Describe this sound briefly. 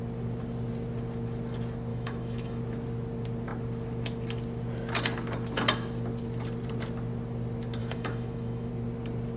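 Sparse light metallic clicks and scrapes of a wrench, screwdriver and feeler gauge working the rocker-arm adjuster of a Briggs & Stratton Intek V-twin overhead valve while the lash is set to five thousandths.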